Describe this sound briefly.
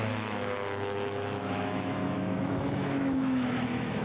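Several Jaguar race cars running at racing speed, their engine notes rising and falling through gear changes as they pass, one after another and overlapping.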